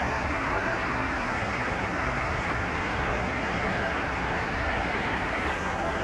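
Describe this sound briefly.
Steady rushing of a rocky mountain stream, white water tumbling over boulders and small cascades.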